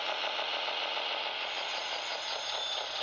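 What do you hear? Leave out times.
Engine sound of a radio-controlled Hitachi ZW370 wheel loader model, rising and falling in three long swells as it digs, lifts and tips its bucket.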